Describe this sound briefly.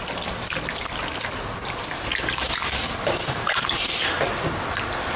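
Wooden spoon stirring a thick, wet meat-and-vegetable stew in a cast-iron Dutch oven: liquid squelching and dripping with scattered clicks.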